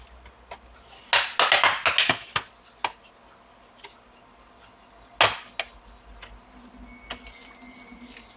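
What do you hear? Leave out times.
Scattered sharp clicks and taps of hard plastic and small tools while a laptop is being worked on by hand.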